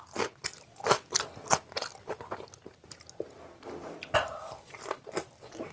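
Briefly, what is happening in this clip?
Close-miked eating sounds: wet chewing, lip smacking and crunchy bites of puri with Manchurian gravy and fried rice.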